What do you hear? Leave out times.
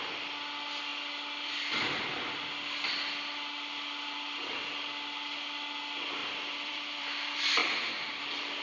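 Montorfano GE14 CNC wire bending machine running.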